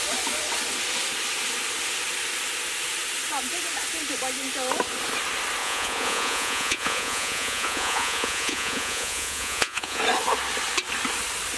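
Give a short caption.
Oil sizzling loudly in a wok as fish sauce and minced garlic fry.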